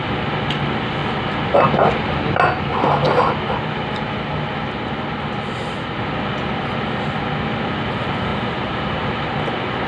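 A plate and food handled by hand while eating, giving a short burst of clinks and knocks about one and a half to three and a half seconds in, over a steady low room hum.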